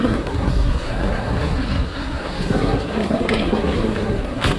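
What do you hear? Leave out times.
Electric mountain bike riding fast down a muddy, leaf-covered trail: wind buffeting the microphone over the rumble of tyres in mud and the rattle of the bike over rough ground.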